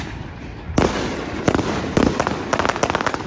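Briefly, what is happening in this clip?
Aerial fireworks display.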